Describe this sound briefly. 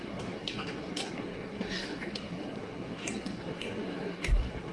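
A person chewing food.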